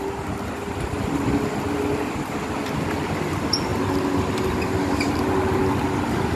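Steady road traffic noise: a continuous low rumble of vehicles passing on the road below, with faint held tones that come and go.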